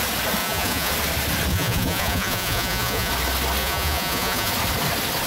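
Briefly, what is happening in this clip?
Steady running and splashing of water in a shallow fish-holding tank.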